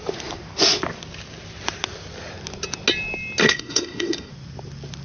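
A Dutch oven being handled and set down onto charcoal coals: scattered taps and a brief scrape, then two sharp metallic clinks that ring briefly, about three seconds in.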